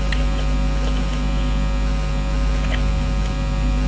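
Steady low electrical mains hum with its overtones, carried on the recording throughout, with a couple of faint clicks.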